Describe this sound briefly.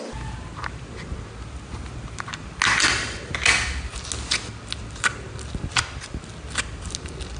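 Hands squishing and pressing slime, giving scattered sticky clicks and crackles.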